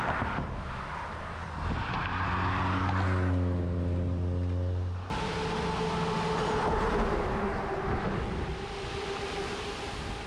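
Road traffic and wind on the microphone: a passing vehicle's engine hums steadily for about three seconds, then cuts off sharply about five seconds in. A steady higher traffic hum and noise go on through the rest.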